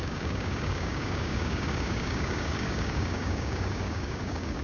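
Rocket engine firing: a steady, deep rumbling roar with a hiss above it and a thin high whine, easing off slightly near the end.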